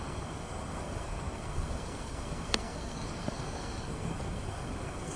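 Outdoor ambience: a steady low rumble of background noise, with a faint, rapid high-pitched trill from about one and a half seconds in to past the middle, and one sharp click near the middle.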